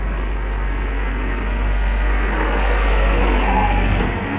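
Steady outdoor rumble and hiss, swelling slightly about halfway through.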